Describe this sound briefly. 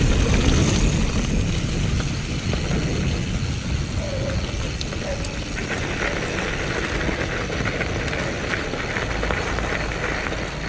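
Wind buffeting the action camera's microphone with the rumble of mountain bike tyres rolling downhill over grass.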